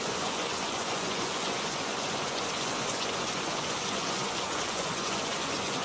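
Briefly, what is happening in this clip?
Steady rain falling, an even hiss with faint single drops ticking through it.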